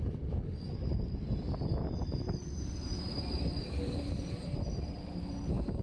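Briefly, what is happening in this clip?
MBTA commuter train rolling along the platform, with wind buffeting the microphone and brief wheel squeal.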